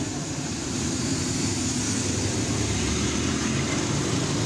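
Several motorcycle engines running as a line of classic racing motorcycles rides slowly by in the pit lane, one after another, blending into a steady mix.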